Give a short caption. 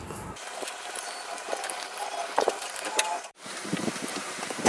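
Light metallic clinks and knocks of aluminium extrusion parts and a servo motor being handled and fitted together, with scattered sharp taps.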